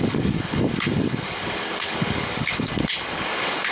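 Close rustling and handling noise against the camera microphone as grass brushes past it, with a series of short sharp clicks about once a second.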